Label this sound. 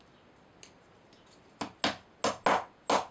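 pencil on wood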